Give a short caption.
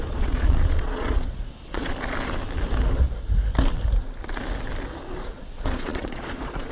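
Mountain bike riding fast down a dirt trail: tyres rolling over dirt with the bike rattling and knocking over bumps, and a low wind rumble.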